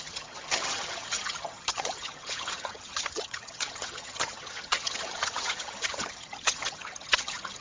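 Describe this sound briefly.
Feet wading through shallow floodwater: repeated irregular splashing and sloshing with each step.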